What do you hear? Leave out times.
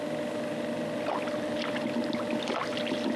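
Water splashing and sloshing in short, irregular bursts as a small hooked trout thrashes at the surface and is handled in the stream. A steady low hum runs underneath.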